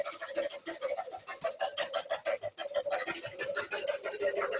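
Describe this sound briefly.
Wire whisk beating egg whites by hand in a mixing bowl.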